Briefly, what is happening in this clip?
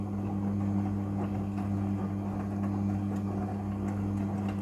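Front-loading washing machine drum turning in one direction.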